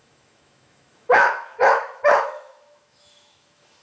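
Golden retriever barking three times in quick succession, about half a second apart.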